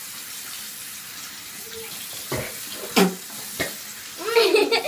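Water running steadily from a tap, with a few sharp knocks in the middle.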